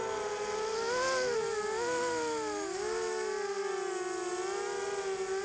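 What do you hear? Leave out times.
Four Emax MT1806 brushless motors spinning Gemfan 5030 propellers on a ZMR250 quadcopter, whining loudly close to its onboard camera's microphone. Several pitches keep rising and falling and weaving around one another as the throttle changes and each motor speeds up or slows down to steer.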